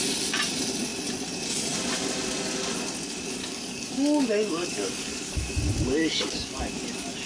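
Metal tongs clicking and scraping on a gas grill's grates as grilled quail are lifted off, over a steady hiss from the grill, with a few sharp clicks.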